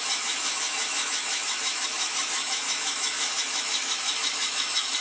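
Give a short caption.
Van Norman 944S cylinder boring bar running on automatic feed, its cutter boring a cylinder of a cast-iron Willys F-head engine block: a steady machine whir with a cutting hiss.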